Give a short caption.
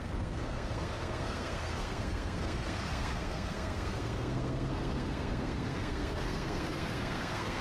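Steady wind rushing on the microphone over the wash of water and motorboat engines.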